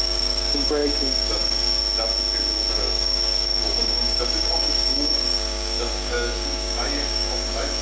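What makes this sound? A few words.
mains hum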